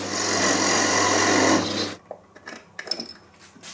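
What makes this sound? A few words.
drill press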